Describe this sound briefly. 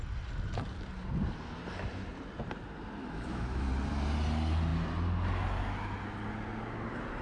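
Steady wind rumble on the microphone of a moving bicycle.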